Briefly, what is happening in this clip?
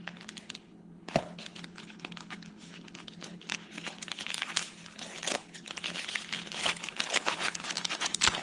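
Packing material crinkling and rustling as a coin package is unwrapped by hand.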